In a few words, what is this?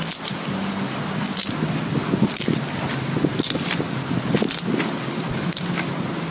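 leaves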